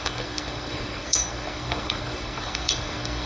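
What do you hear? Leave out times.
Sparse light clicks and taps of metal clutch parts being handled on a Honda GL1200 Gold Wing engine.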